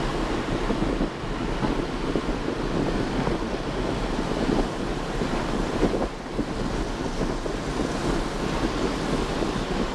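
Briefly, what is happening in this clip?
Wind buffeting a camera microphone on a moving motorbike, over the motorbike's engine running steadily and the surrounding street traffic.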